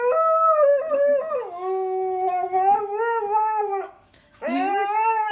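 Husky howling: a long, drawn-out howl that steps down in pitch about a second in, then after a short break a second long howl.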